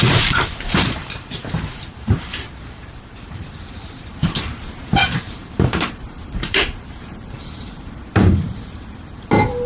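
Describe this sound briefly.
Irregular clinks and knocks of metal dishes and utensils being handled.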